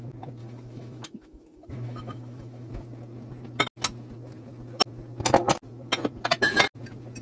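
Glassware clinking as glass dishes are towel-dried and set into a wire dish rack: a few clinks about halfway through, then a rapid cluster of clinks near the end, over a steady low hum.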